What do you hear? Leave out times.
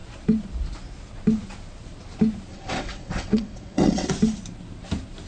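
Indoor room sound.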